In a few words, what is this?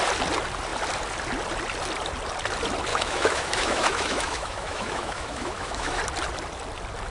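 lake water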